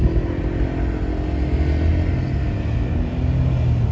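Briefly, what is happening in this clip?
Street traffic and an approaching tram running as a steady low noise.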